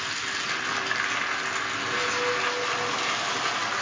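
Steady rushing hiss while a stream of molten lead is poured into a steel keel cavity, with a faint steady hum beneath it.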